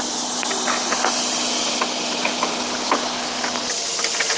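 Steady high hiss with a few faint sharp clicks scattered through it.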